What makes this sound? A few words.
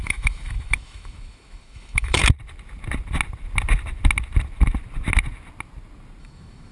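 wind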